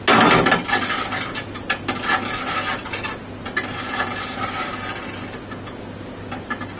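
A glass tumbler set down hard on a stainless-steel drip tray, one loud clink about half a second in, followed by a scatter of lighter clinks and rattles that die away over the next few seconds.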